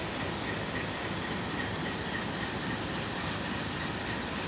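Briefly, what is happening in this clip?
Passenger train rolling steadily along the rails: continuous rumble and clatter of coach wheels.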